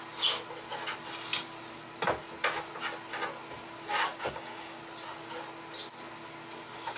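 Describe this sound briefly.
Wooden legs of an old bentwood chair being worked into the seat frame: irregular wooden knocks and clicks.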